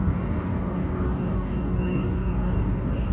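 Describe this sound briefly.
Interior running noise of a Transperth B-series electric multiple unit (Bombardier/Downer Rail) under way: a steady rumble of wheels on rail, with a few steady tones held over it.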